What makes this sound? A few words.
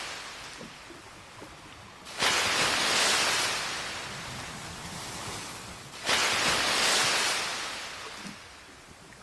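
water splash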